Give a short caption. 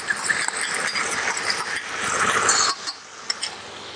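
Onion, garlic and sauces sizzling in a hot steel wok, a steady hiss with many small pops and crackles.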